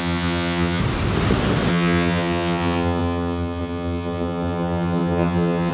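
Sea waves surging: a wave swells and washes in, falls away about three seconds in, then another builds toward the end.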